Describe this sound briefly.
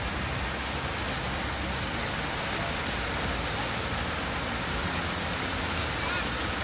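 Steady street noise with a low rumble of vehicle engines and indistinct voices of people nearby.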